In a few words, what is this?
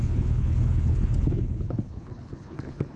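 motor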